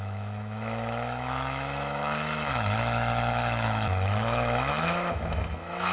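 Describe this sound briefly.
Turbocharged straight-six engine of a BMW E93 335i running through a catless downpipe and valved aftermarket exhaust, with the valves open. It revs hard.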